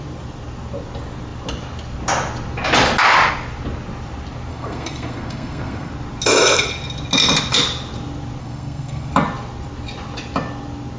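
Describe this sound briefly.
Hand wrench clinking and scraping on the bolts of a driveshaft's rubber flex disc (guibo), in short, scattered metal-on-metal clinks.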